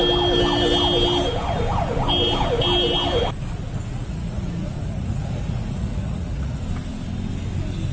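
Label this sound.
siren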